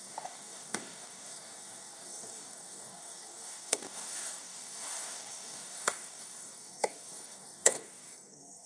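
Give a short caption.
Steel ladle stirring grated bottle gourd halwa in a wok, the mixture sizzling steadily as its sugar syrup cooks down.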